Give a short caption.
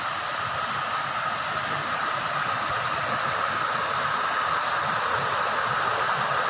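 Shallow stream rippling over rocks: a steady rush of running water.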